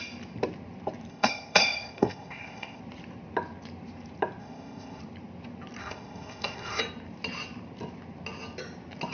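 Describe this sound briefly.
Metal spoon and fork clinking and scraping against a plate as food is scooped up, in scattered clicks.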